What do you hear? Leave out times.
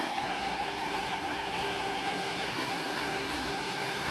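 Small gas turbine of a 1:5.7-scale radio-controlled EC-145 model helicopter running with a steady high whine while its four-blade rotor turns.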